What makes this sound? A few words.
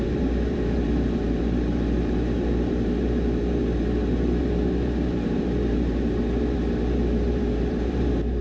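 exhaust fan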